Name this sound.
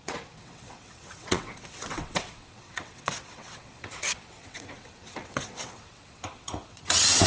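cordless drill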